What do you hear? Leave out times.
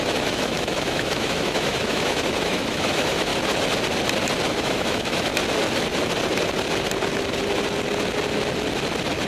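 Onboard sound of a Honda VFR800 motorcycle ridden at steady speed: heavy wind rush on the camera microphone over the engine's drone, whose pitch drifts slightly up and down.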